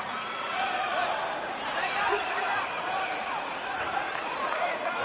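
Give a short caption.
Many spectators' voices shouting and calling out at once during a taekwondo bout.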